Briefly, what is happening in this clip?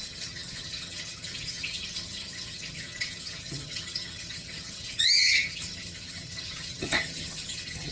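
Oven control panel beeping as the temperature is keyed in.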